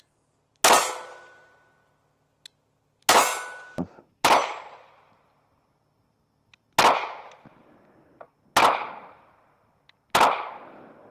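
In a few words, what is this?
pistol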